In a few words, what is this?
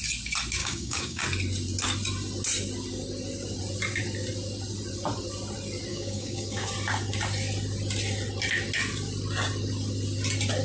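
spoon on jar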